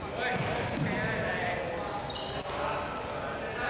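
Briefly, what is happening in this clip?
Basketball game in a large sports hall: a basketball bouncing on the hardwood court amid players' voices, with the hall's echo.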